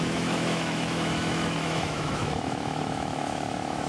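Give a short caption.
Kazuma ATV engine running under way, pulling the quad across grass.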